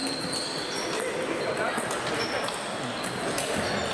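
Table tennis balls clicking off bats and tables from several games at once, with a sharp hit right at the start. The bounces give short high pings.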